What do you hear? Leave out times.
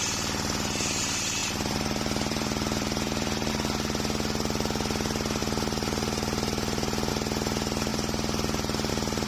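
Homemade table circular saw ripping a waru log lengthwise: a loud, steady machine drone from the blade and its drive.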